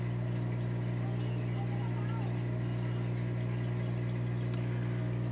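Aquarium air pumps and filters running: a steady low hum with a faint trickle of water.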